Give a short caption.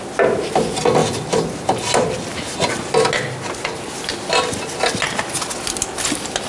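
Irregular light metallic clinks and knocks as a replacement starter motor is handled and fitted up against the transmission bell housing, its metal body tapping the surrounding metal.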